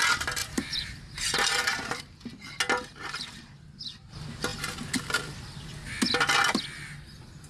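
Large fish-cutting knife scraping and chopping on a wooden chopping block as fish is cleaned and cut: several bursts of scraping with sharp chops and clinks, loudest near the start and again about six and a half seconds in.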